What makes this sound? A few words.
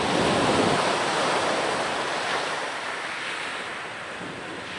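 ocean waves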